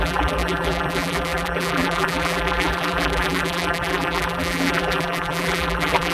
Drachenburg, Bad Berka, Deutschland - River tones, forms, and gestures 4- 200421.PM22-23
A binaural project.
Headphones recommended for best listening experience.
A personally "defined" 400 Meter space of the Ilm river revealing its diverse tones, forms and gestures. The night peripheral ambience is relatively calm so there is less masking of the space.
Recording technology: Soundman OKM, Zoom F4.